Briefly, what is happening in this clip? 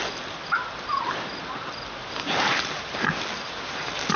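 Pigs grunting and snuffling as they root in the dirt and eat grass, with a few short sharp snaps.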